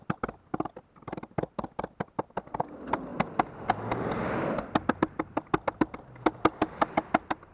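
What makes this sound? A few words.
chisel, angle grinder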